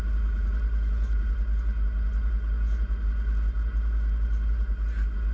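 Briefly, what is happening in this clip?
Side-by-side utility vehicle's engine running steadily while driving, under heavy wind buffeting on the microphone.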